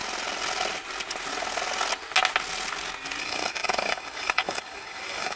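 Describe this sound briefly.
Small ornate metal fittings being rubbed and scrubbed by hand on a cloth: a faint, uneven rubbing with now and then a sharp click as a metal piece knocks or is set down.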